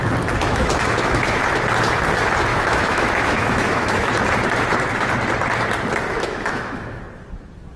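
Audience applauding, many hands clapping at once, dying away about seven seconds in.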